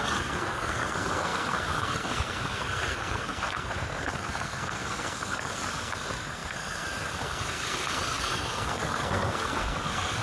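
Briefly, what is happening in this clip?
Wind rushing over the microphone of a moving motorcycle.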